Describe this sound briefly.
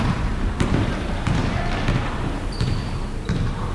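Basketball dribbled on a hardwood court.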